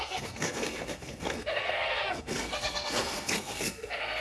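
Newborn piglets squealing: two drawn-out, bleat-like calls, about two seconds in and near the end, over rustling straw.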